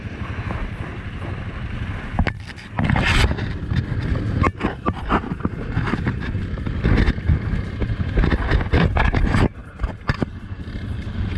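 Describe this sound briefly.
ATV engines idling with a low, steady hum. The hum is broken several times by louder bursts of noise and sharp knocks on the microphone.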